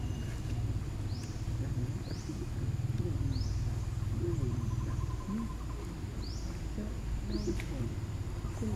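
A bird giving short, high, rising chirps in two groups of three, over a steady low rumble.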